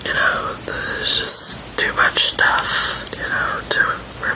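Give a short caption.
One person whispering, talking steadily in a soft voice with crisp hissing consonants.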